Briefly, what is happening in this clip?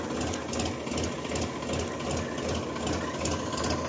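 Tractor-mounted mini combine harvester running: the diesel tractor engine drives the reel, cutter bar and threshing mechanism, with a steady engine hum under a rhythmic mechanical clatter.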